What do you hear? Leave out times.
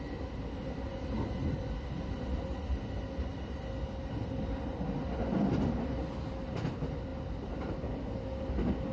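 Running noise of a JR Sobu Line local electric train at speed, heard from inside the carriage.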